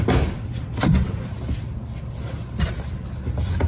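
A foam bunk cushion being pushed and shifted on a slatted bed frame, with two soft knocks in the first second and a few fainter bumps later, over a low steady hum.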